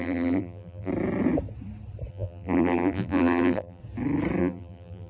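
Puppies growling in a play fight: five short growls, the loudest two close together about three seconds in.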